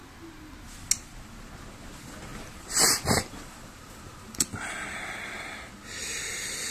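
A man breathing close to the microphone: two quick sharp sniffs about three seconds in, then two longer breaths out. A faint tick and a click come before them.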